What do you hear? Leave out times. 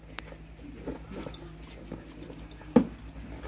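Puppies scrabbling and playing in sand inside a plastic paddling pool, knocking empty plastic water bottles about: irregular clicks, crinkles, knocks and scuffles.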